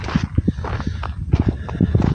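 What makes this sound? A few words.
footsteps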